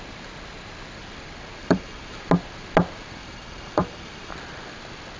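A wooden shelter support pole being pounded into place against a tree: four sharp wooden knocks between about one and a half and three and a half seconds in, the first one lighter.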